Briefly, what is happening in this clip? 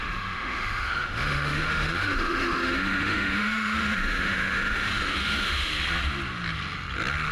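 450-class motocross bike engine revving hard and easing off again and again, its pitch climbing and dropping with the gear changes, under heavy wind noise on a helmet-mounted camera.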